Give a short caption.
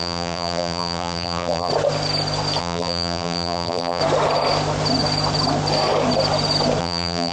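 Crickets chirping steadily in a fast, high-pitched pulsing trill over a steady low hum.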